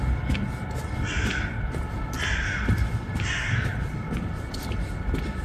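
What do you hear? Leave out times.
A crow cawing repeatedly.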